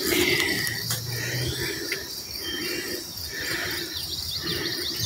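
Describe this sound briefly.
Crickets chirping in a steady high trill, with the soft, irregular sounds of someone walking up a dirt trail.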